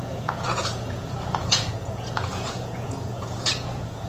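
Metal teaspoon stirring a thick, wet cornstarch paste in a small bowl: faint, irregular clicks and short squishy scrapes as the spoon knocks and drags against the bowl, over a low steady hum.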